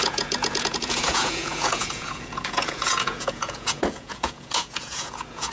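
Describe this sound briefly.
A Heathkit GD-1B dip meter's sheet-metal case and front panel being handled and pried apart by hand.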